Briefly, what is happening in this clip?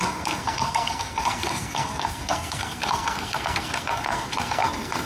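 Hooves of a pair of horses pulling an open carriage, clip-clopping on cobblestones in a steady walking rhythm.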